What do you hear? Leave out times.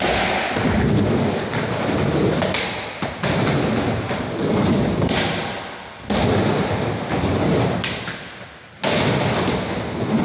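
Skateboard wheels rolling back and forth over a wooden mini ramp, the noise swelling and fading with each pass. A few sharp thuds of the board hitting the ramp.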